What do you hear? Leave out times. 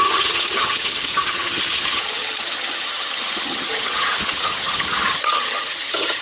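Chopped onions sizzling in oil on a sadj, a wide iron griddle over a wood fire.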